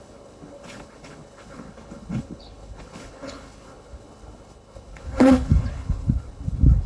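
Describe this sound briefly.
Honeybees buzzing around an open hive.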